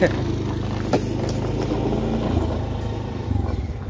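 An engine running steadily, a low hum that eases off slightly near the end.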